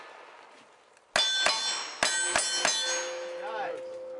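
A quick string of five gunshots, each with the clang of a steel plate target being hit and ringing. The string starts after about a second of near quiet, and a ringing tone lingers after the last shot.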